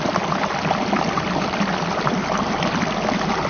桃米巷桃米里, Taiwan - Ditch
Ditch
Zoom H2n Spatial audio